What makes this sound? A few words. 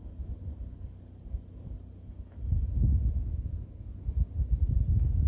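cricket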